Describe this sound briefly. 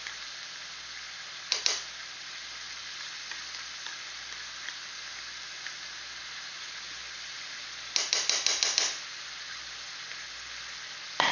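Diced onion frying in hot oil in a stainless steel pot, a steady sizzle.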